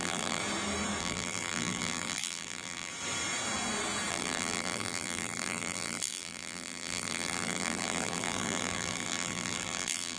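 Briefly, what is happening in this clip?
Heavy-duty CNC router's spindle and drill heads machining a panel.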